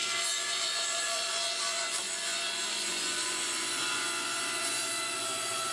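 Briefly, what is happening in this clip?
Table saw running and ripping through panels, a steady motor-and-blade whine with the noise of the cut. The sound changes abruptly several times as different cuts follow one another.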